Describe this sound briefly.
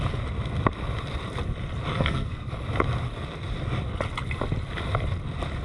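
Kayak being paddled on choppy sea water: a double-bladed paddle dips and splashes with each stroke, with many small splashes and drips, over steady wind rumble on the microphone.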